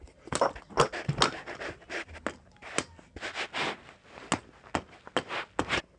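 A rapid, irregular run of short scuffs, rustles and breathy puffs as plastic dolls are handled and knocked about on carpet.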